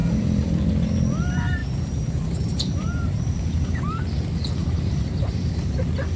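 A wet baby monkey giving short, thin rising-and-falling whimpering cries, four or five of them about a second apart, over a steady low rumble.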